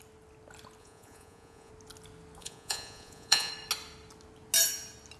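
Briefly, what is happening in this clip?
Metal spoons and chopsticks clinking against ceramic bowls and plates as people eat, in sharp irregular clinks, some a few in quick succession and others spaced out. A faint steady hum runs underneath.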